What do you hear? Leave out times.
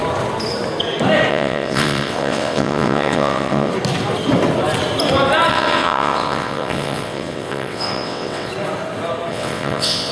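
Indoor futsal play in a large hall: players shouting to each other while the ball is kicked and thuds on the wooden floor, all with the hall's echo.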